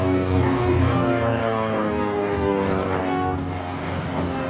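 Propeller engines of small aerobatic planes flying past overhead. The engine note falls steadily in pitch as they go by.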